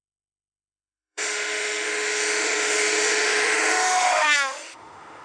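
Light bush plane's engine and propeller passing low and close, growing louder and then dropping sharply in pitch as it goes by, about three seconds long. It then cuts to a much fainter, steady engine drone from a plane further off.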